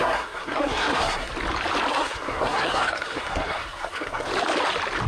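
A person wading through shallow marsh water, legs swishing and splashing through it in uneven surges with each stride.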